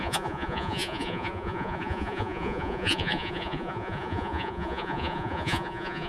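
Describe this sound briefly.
Electric mobility scooter running steadily along a sealed path: a constant motor whine over rolling tyre and path noise, with scattered sharp clicks and knocks from bumps in the surface.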